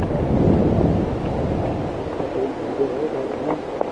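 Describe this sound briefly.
Mountain bike rolling on a dirt singletrack, picked up by a helmet camera.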